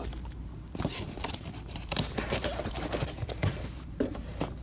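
Scattered light clicks and crackles of handling: a plastic water bottle and the cardboard rig holding a chicken wing being shifted by hand, with one sharper click about three and a half seconds in.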